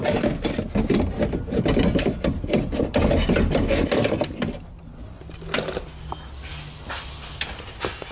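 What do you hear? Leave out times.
Hyundai i20 power window regulator being worked out of the door through the inner panel opening.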